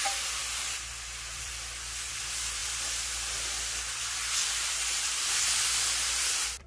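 Beef bulgogi with onions and sauce sizzling on a hot round griddle, a steady hiss that cuts off suddenly near the end.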